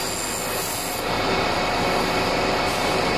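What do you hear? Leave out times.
Oxy-acetylene gas welding torch hissing steadily as a patch is welded onto a truck's steel fuel tank, with steady humming tones underneath.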